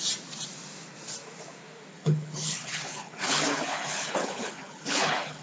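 Chalk scraping on a blackboard in short, rasping strokes as writing is done, in a few separate bursts with pauses between.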